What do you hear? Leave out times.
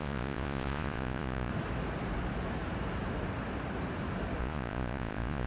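Steady low outdoor rumble with no distinct events, the kind of background hum of a city at night.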